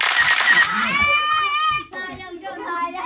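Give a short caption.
A family's excited shouting.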